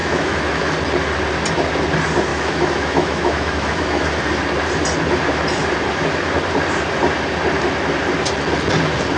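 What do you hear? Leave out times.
Passenger coach running at speed, heard from inside: a steady rumble of wheels on the rails, with scattered light clicks.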